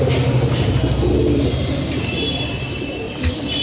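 White domestic tom turkey drumming in strut: a low, pulsing hum that fades out about two and a half seconds in. A brief sharp sound follows near the end.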